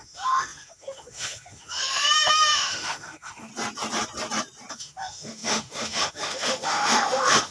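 A goat bleats once, a single drawn-out call about one and a half seconds in that rises and then falls in pitch. Quieter scuffing and rubbing sounds follow.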